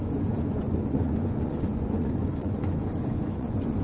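Steady low rumble of a car running along a road, with a faint engine hum under it.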